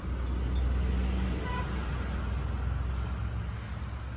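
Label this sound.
vehicle engine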